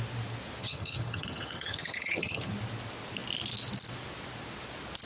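Dried barley straw crackling as a wooden skewer is pushed along it, splitting the stem open and pressing it flat. The crackling comes in three bursts of fast, crisp snaps: a long one, a shorter one, and a brief one near the end.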